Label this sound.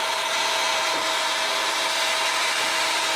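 heat gun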